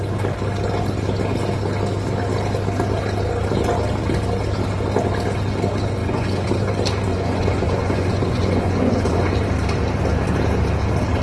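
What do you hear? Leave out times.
Steady running-water noise over a low, steady pump hum, from aquarium water circulation.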